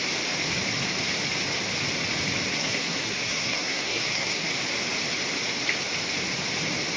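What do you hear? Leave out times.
Heavy thunderstorm rain pouring steadily.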